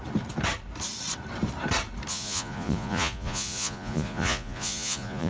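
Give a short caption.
A 1920-21 30 HP Western throttle-governed natural-gas engine, running on propane, turns over steadily.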